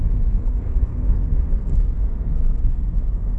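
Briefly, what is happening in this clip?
Classic car driving at a steady speed, heard from inside the cabin: a constant low rumble of engine, tyres and road.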